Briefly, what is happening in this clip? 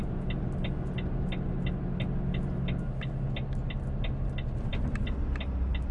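Volvo truck cab.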